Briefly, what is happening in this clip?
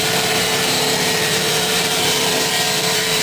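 Table saw fitted with a 3/4-inch stacked dado blade set, running steadily while cutting dado grooves across a wooden cabinet panel.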